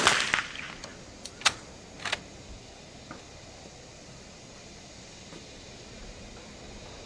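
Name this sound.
rifle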